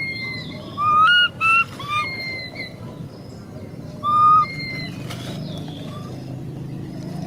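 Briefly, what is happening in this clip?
Baby macaque giving short, high coo calls.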